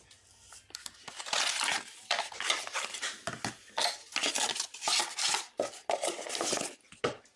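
A cardboard trading-card box and its packaging being pulled open and handled by hand: a quick, irregular run of rustling, scraping and crinkling noises that starts about a second in.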